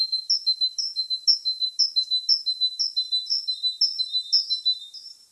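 A small songbird singing a steady series of high, repeated two-part notes, about two a second, for some five seconds before fading out.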